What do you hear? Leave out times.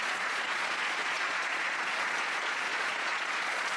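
Audience applauding, a dense, steady clapping that holds at one level without letting up.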